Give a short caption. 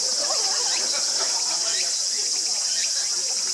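Steady, high-pitched chorus of insects, running without a break.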